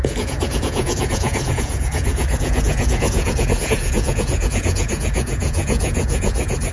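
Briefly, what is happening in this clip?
Pencil scribbling fast on a sheet of paper over a hardback book: rapid back-and-forth shading strokes.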